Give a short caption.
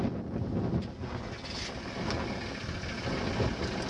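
A roller starter spins the rear wheel of a sprint motorcycle and turns its engine over steadily without it firing. The bike is being turned to get oil round the engine, and a lack of spark keeps it from starting.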